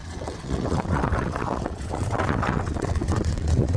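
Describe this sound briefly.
Car engine running, with wind buffeting the microphone in uneven gusts.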